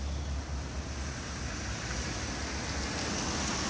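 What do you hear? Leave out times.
Street traffic noise.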